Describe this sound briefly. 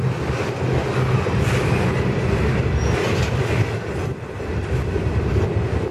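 Double-stack intermodal freight well cars rolling past: a steady rumble of steel wheels on rail with clacking over the rail joints and a few faint, brief high wheel squeaks.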